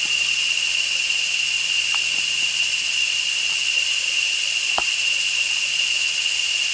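Steady chorus of insects in tropical forest, a continuous high-pitched buzz that does not change. A faint click sounds once about four and a half seconds in.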